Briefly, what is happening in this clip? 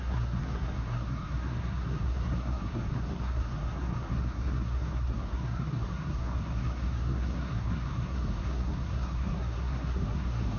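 Boat's engine running steadily with a low, even hum, heard from on board.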